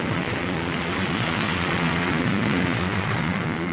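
Jet engines of a Boeing B-52 bomber at takeoff power during its takeoff roll, a steady rushing noise that holds at one level.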